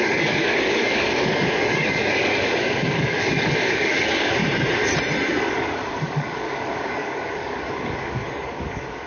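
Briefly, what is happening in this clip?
A passenger train hauled by an EP1 electric locomotive passing close through a station: a rumble of wheels on rail with rapid knocks over the rail joints.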